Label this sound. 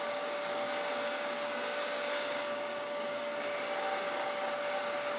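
wood lathe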